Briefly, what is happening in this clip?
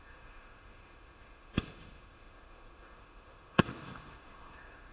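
A 5-inch aerial firework shell fired from a fiberglass mortar tube.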